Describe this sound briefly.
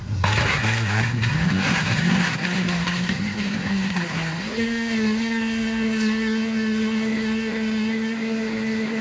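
Light taps and clinks of a scoop and plastic cups.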